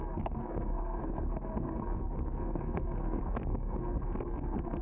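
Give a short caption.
Wind and road rumble on the microphone of a camera riding along on a moving bicycle: a loud, steady rush with a deep low rumble and a faint constant hum of a few steady tones.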